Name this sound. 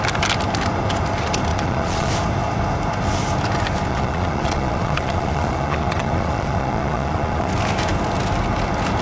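hum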